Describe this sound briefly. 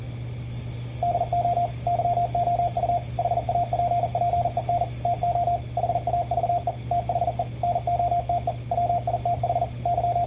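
Morse code practice tone at 40 words per minute.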